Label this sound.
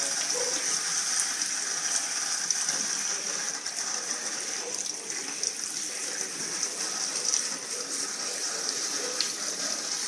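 water tap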